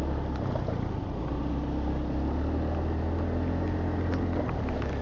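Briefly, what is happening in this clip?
A motor engine running steadily at a fairly constant speed, with wind on the microphone and a few short knocks.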